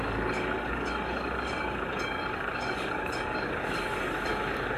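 Level-crossing warning bell striking evenly, about two strokes a second, as the barriers come down, over a steady background rumble.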